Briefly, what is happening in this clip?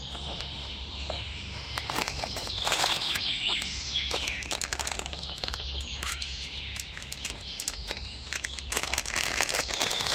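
Small birds chirping and singing, many short calls and trills overlapping.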